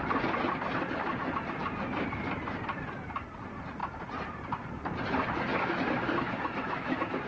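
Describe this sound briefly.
Piston-engined propeller aircraft running.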